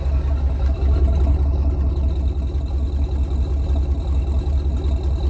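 A 1994 Ford Bronco's freshly rebuilt, carbureted 351 Windsor V8, with a MABBCO short block and aluminum heads, idling steadily at about 600 rpm, heard at the dual exhaust tips. The exhaust note is a low, even rumble.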